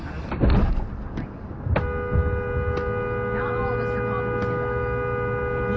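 Road noise inside a moving car, with a loud knock about half a second in, then a car horn blown and held steadily for about four seconds. The horn is a warning at a pickup truck that has just lost part of its load onto the highway.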